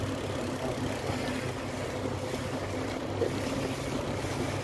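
Steady rushing noise of a bicycle being ridden, heard from a handlebar-mounted camera: wind on the microphone and the tyres rolling along the path.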